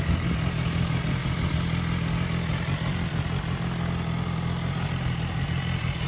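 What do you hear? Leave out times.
2011 BMW S1000RR's inline-four engine running through a Jardine RT5 carbon exhaust.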